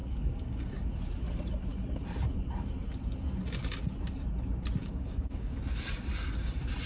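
Car cabin with a steady low rumble, and scattered rustling of a paper food wrapper with chewing as a passenger eats.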